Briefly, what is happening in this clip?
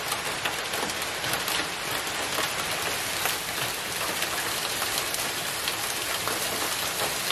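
Heavy rain pouring down steadily in a thunderstorm.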